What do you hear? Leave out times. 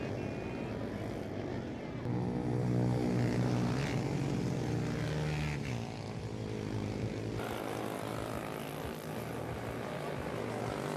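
Motorcycle engines running and revving as racing bikes ride past.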